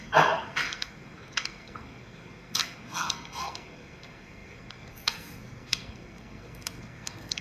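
Kinder Joy egg's plastic cup and foil seal being handled and peeled open: scattered crinkles and small sharp clicks, with a few longer rustles in the first few seconds.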